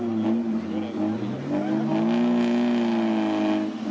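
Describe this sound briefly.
Suzuki Samurai 4x4's engine revving hard, its pitch rising and falling again and again as it claws up a steep muddy slope with the wheels spinning in the mud.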